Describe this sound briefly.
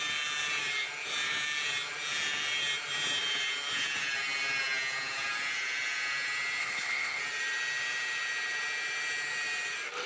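Handheld angle grinder with a thin cutting disc running and cutting through stair-nosing tile trim, one steady loud grinding whine through the whole stretch, its tone shifting as the disc bites into the trim.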